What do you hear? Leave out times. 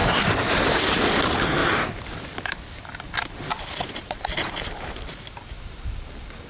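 Rustling and handling noises, with scattered clicks.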